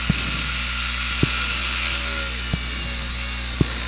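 Electric dental handpiece with a bur spinning steadily as it cuts into a 3D-printed tooth model: a low hum with a faint high whine. Four light clicks come about a second apart.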